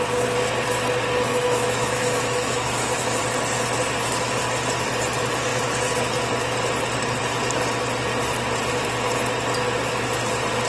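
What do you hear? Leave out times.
Turret lathe running steadily.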